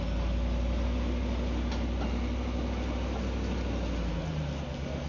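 Jeep rock crawler's engine running at low revs while it crawls over boulders, a steady deep drone that eases off about four seconds in.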